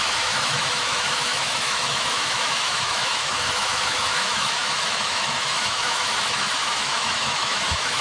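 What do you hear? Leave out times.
Electric drill running at a steady speed, spinning a wire wheel that a small metal plate is held against to wire-brush it clean.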